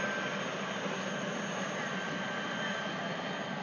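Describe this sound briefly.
Turbine helicopter running nearby: a steady whine of several high tones over a constant rushing hum.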